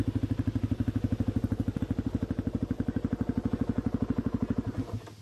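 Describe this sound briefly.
ATV engine running steadily at low revs close by, with an even rapid pulsing and no revving.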